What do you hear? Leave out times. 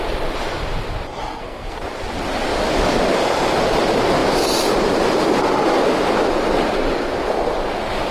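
Surf breaking on a sandy beach close by, swelling and easing in surges, with wind buffeting the microphone.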